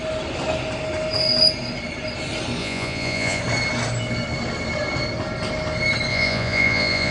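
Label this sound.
freight train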